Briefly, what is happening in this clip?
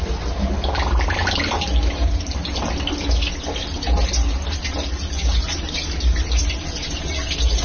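Water gushing steadily from a washing machine's corrugated drain hose and splashing onto a concrete floor, with a low rumble underneath. The drain flows strongly, its clog of leftover laundry residue cleared.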